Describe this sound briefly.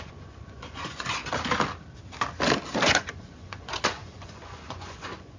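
Carded Hot Wheels cars in plastic blisters being handled and pulled from a cardboard case: scattered rustles, taps and clicks of card and plastic.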